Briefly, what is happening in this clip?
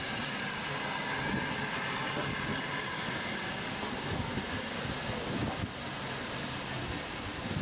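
Steam locomotive hissing steadily as it moves slowly along the platform, with a few faint knocks.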